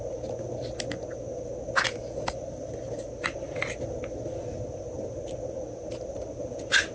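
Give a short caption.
Sparse small plastic clicks and taps from handling a little topping container over a glass dish of slime, about half a dozen.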